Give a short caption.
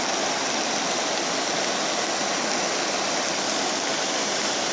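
A wadi in full flood.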